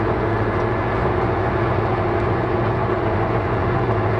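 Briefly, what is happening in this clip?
Ursus tractor's diesel engine running steadily under ploughing load, heard from inside the cab.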